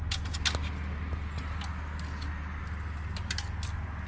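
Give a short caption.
Handling noise.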